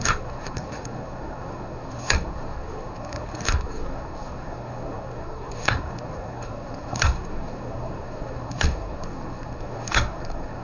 Sound effects > Objects / House appliances
COMCell-Blue Snowball Microphone T Mobile Wing Smartphone, Sliding On, Off Nicholas Judy TDC
An old T-Mobile wing smartphone sliding open and closed.
Blue-brand, Blue-Snowball, close, foley, old, open, slide, t-mobile, wing